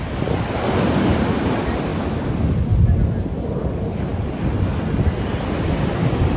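Sea surf breaking and washing in, with wind buffeting the microphone as a low rumble.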